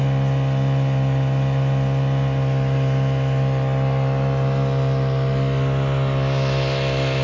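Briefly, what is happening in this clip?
Honda GX50 four-stroke single-cylinder air-cooled outboard on a kayak, running steadily at constant speed.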